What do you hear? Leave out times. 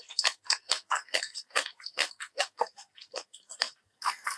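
Close-miked biting and chewing of juicy fresh fruit: many crisp crunches and wet mouth sounds.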